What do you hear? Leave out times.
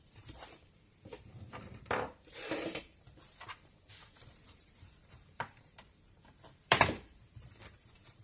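Plastic snap clips of an Acer Aspire 3 A315 laptop's bottom case clicking loose one after another as the case is pried open with a thin pry tool. Irregular sharp clicks and snaps with light scraping and handling between them.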